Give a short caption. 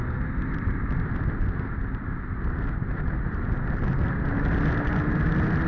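Motorcycle engine heard from the bike, with wind on the microphone.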